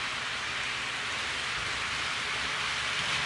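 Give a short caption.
HO scale model trains rolling along the track: a steady, even rattling hiss of small metal wheels on rail, with a faint low motor hum beneath it.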